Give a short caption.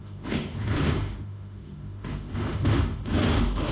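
Packing tape on a cardboard box being slit open along the seam with a small hand-held blade.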